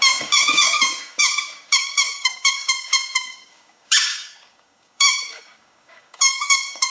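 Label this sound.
squeaky toy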